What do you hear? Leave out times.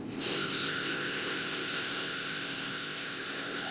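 CNC router's automatic tool-change spindle changing to the next tool: two sharp clicks.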